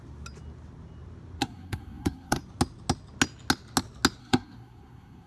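Hammer striking at the wall of a house's gable: a run of about eleven quick, evenly spaced blows, roughly three a second, starting about one and a half seconds in.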